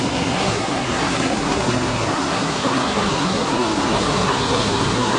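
Ocean surf breaking and washing up over a shallow sandy beach, a steady rush of water with no let-up, with wind buffeting the microphone.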